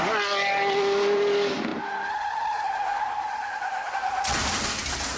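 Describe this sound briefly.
Car tyres squealing in a long skid.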